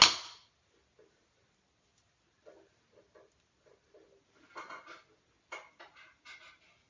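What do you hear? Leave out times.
Paddle brush pulled through curled hair.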